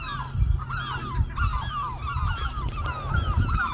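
Seagulls calling non-stop, many birds at once, a constant overlapping chorus of short, down-curving calls.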